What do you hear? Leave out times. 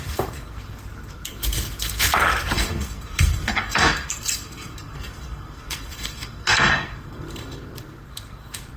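Cleaver slicing a red onion on a wooden chopping board.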